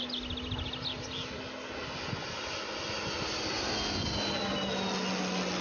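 Electric motor and propeller of a Seagull Gee Bee Model Z radio-controlled scale model in a fly-by: a steady hum that grows louder as it approaches, then drops in pitch as it passes about four seconds in.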